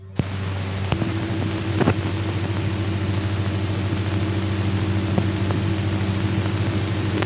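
Old optical film soundtrack running without narration: a steady hiss with a low hum, broken by a few sharp clicks and pops. It cuts in after a split second of dead silence at the start.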